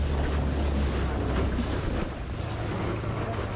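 Motorboat engine running steadily under way, a low hum under heavy wind buffeting the microphone.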